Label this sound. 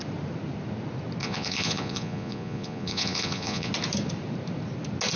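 keyboard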